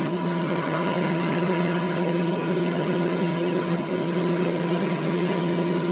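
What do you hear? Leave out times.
A 25-horsepower Evinrude outboard motor running steadily at cruising speed, pushing a small boat along, with the rush of water and wind beneath its note.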